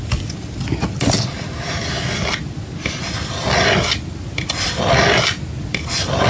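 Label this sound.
craft knife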